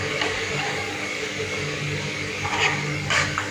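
Urad dal vadas frying in hot oil in a steel kadhai, a steady sizzle. A sharp metal clink comes right at the start and a few lighter clicks follow, from a steel slotted spoon against the pan and plate.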